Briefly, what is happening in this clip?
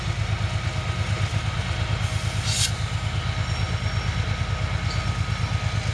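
Diesel freight locomotive running under load as it pulls a cut of freight cars through a yard, a steady, heavy, pulsing engine drone with a few sharp clanks along the way.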